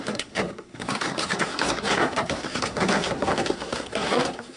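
Clear plastic packaging crinkling and rustling as hands pull it off the clock parts, a dense run of crackles with a short lull near the end.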